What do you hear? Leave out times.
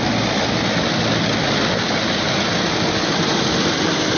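ROPA self-propelled sugar beet harvester running while lifting beets. A steady engine drone comes with a growing rush of machinery noise, and the whole sound gets steadily louder as the machine comes closer.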